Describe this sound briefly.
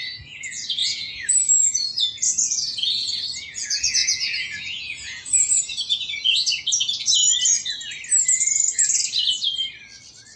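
A dense chorus of small songbirds chirping and twittering in quick, high-pitched phrases that overlap. It swells and eases in waves.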